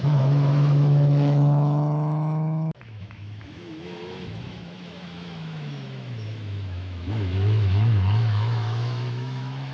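Rally car engines run hard in two separate shots. First a car is held at high, steady revs as it approaches. After an abrupt cut about three seconds in, a classic Porsche 911's engine note falls as it lifts off and slows, then climbs again near the end as it accelerates away.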